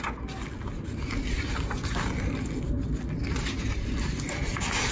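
Pages of a paper brochure being leafed through by hand: soft paper rustling with a few light page flicks.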